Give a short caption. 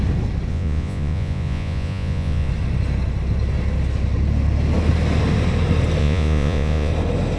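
Vehicle engine and road noise heard from inside a moving vehicle.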